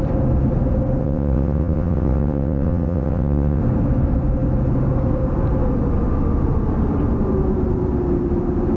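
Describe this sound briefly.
Car cruising at highway speed, heard from inside the cabin: a steady engine and tyre drone.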